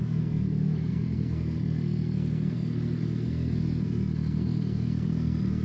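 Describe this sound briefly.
MV Agusta Dragster 800 RR's three-cylinder engine idling steadily on its stand, with an even, unchanging note.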